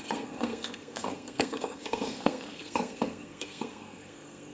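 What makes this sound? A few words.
pan stirring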